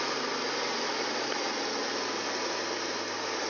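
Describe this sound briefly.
A red International Harvester Farmall farm stock tractor's engine runs hard under full load while pulling a weight-transfer sled, pouring black smoke from its vertical stack. Its steady engine note sinks slowly as the sled's resistance builds during the pull.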